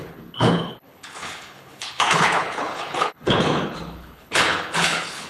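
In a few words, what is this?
circular saw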